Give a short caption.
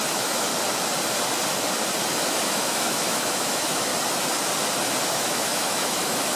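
Steady rush of a small waterfall and the stream cascading over rocks below it.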